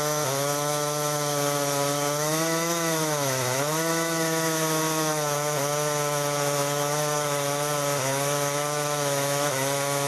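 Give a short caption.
Husqvarna 460 Rancher two-stroke chainsaw running hard under load in an Alaskan chainsaw mill, ripping lengthwise through a cedar log. The engine pitch wavers as the cut is fed.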